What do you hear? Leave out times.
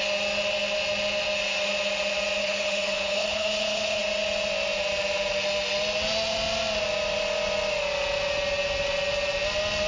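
FPV racing quadcopter's four brushless motors (DYS 2207 2300KV) spinning 5-inch tri-blade props.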